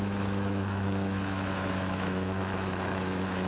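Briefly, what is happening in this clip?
An RC model airplane's motor and propeller running steadily, heard from a camera aboard the plane.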